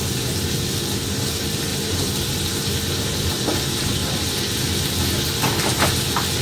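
Diced chicken frying in oil in a pan, sizzling steadily, with a few faint ticks.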